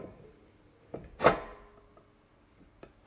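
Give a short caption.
Metal casing and ring clamp of a centrifugal pump being fitted onto its bell housing: a few metal knocks and clinks.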